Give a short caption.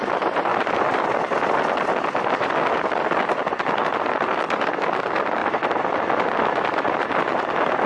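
Steady rushing noise of an Esslinger diesel railcar running at speed, heard from a vehicle pacing it.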